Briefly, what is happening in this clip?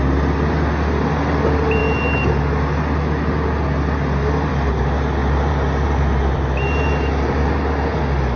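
Kubota SVL90-2 compact track loader's Kubota V3800 four-cylinder diesel running hard as the machine digs and pushes dirt, its engine pitch dipping and rising several times.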